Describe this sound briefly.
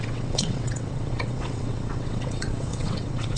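People chewing pieces of Zout salty licorice with closed mouths: faint, soft, sticky mouth clicks scattered irregularly over a low steady hum.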